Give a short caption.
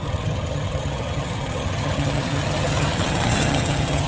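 Two classic cars drive past one after the other, each growing louder as it passes and fading as it pulls away.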